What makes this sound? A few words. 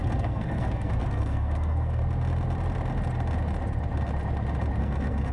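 light aircraft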